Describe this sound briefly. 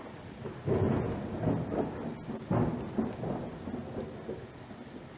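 Thunderstorm.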